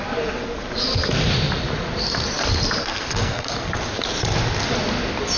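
Table tennis ball clicking off the rackets and the table in a short rally after a short serve and a push, a handful of sharp ticks spaced roughly half a second to a second apart, over faint hall hiss.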